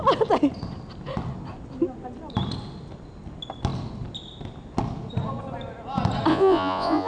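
Basketball bouncing on an indoor court in a string of sharp thuds, with short high sneaker squeaks on the floor in the middle. Players' voices come in briefly just after the start and again near the end.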